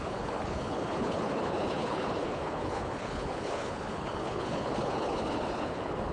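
Sea swell washing and breaking against rocks, a steady rush of surf, with wind buffeting the microphone.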